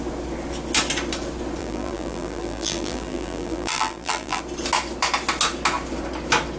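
Metal kitchen tongs clicking and clattering while handling chicken wings, with a few single clicks and then a quick run of sharp clicks about three and a half to five and a half seconds in, over a steady low hum.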